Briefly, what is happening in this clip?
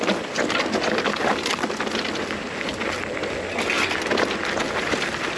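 Mountain bike descending a rocky dirt trail: knobby tyres crunching over rock and loose dirt while the bike rattles and clatters over the bumps in a constant run of knocks.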